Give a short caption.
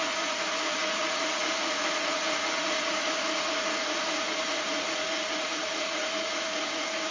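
Small electric motor turning a fishing rod blank while thread is wound on for a whipping.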